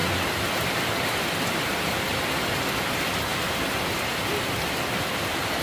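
Heavy rain falling steadily onto wet, flooded paving: an even, unbroken hiss of rain.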